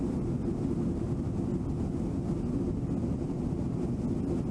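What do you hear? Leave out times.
Steady, deep rush of river rapids and a waterfall, the whitewater running on without a break.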